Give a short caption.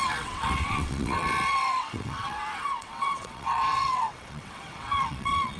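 Domestic geese honking again and again, a run of short calls with a few longer ones among them.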